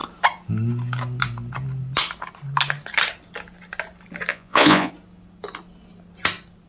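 Blue plastic battery storage case clicking open and large cylindrical lithium-ion batteries being handled, a string of sharp plastic clicks and snaps. A short low hum comes in about half a second in.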